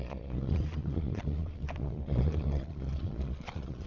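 Wind buffeting a phone's microphone as it is carried outdoors: a loud, uneven low rumble, with scattered light clicks and knocks from handling.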